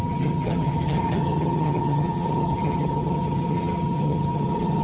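Interior of a Kawasaki Heavy Industries C151 MRT car running at steady speed: a steady whine from the GTO-VVVF traction motor over the rumble of wheels on rail, with a few clicks from the wheels in the first second and a half.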